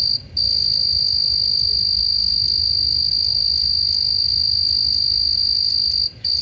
Soundscapes > Nature
Crickets at Night - Loud and isolated from noise
Crickets on the stoop at night and not much extraneous noise. The rattling sound is part of the sound of cricket wings. Zoom F3 with a pair of Clippy omnidirectional mics.
atmosphere, white-noise, soundscape, field-recording, background, background-sound, ambiance, crickets, atmospheric, ambient, country, ambience, noise, atmos, general-noise